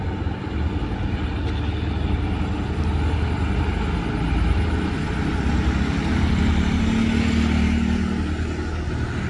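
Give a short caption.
State Railway of Thailand GE diesel-electric locomotive and its train running through a station: a steady low engine and rail rumble that grows louder as the train comes closer.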